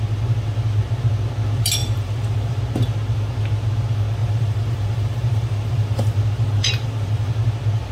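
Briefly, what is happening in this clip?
Scattered light clinks and taps of a spoon against a glass mixing bowl and jars as condiments go into tuna salad.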